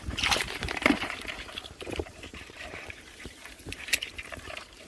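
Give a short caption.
Hands splashing and sloshing in shallow muddy water while feeling for crabs.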